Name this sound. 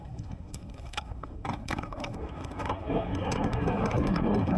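gutter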